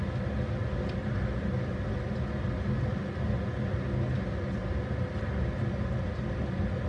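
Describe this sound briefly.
A steady low hum, unchanging throughout, with two faint soft ticks.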